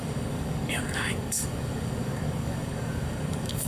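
A man whispering softly under his breath, heard as a few short hissy sounds about a second in and again near the end, over a steady low room hum.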